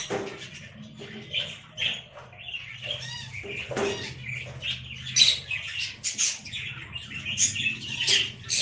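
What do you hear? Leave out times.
Peach-faced lovebirds chattering in a near-continuous run of high squeaky chirps, broken by many sharp clicks and taps.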